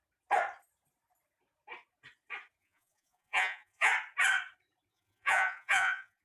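Dog barking in play: a single bark, then short runs of two or three quick barks, about eleven in all, with the later ones loudest.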